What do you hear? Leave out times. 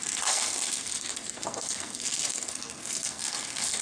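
Clear plastic shrink wrap being peeled and pulled off a Blu-ray case, crinkling in irregular bursts.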